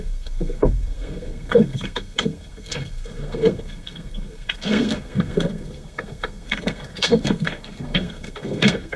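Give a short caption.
Small waves slapping and knocking against the hull of a center-console fishing boat.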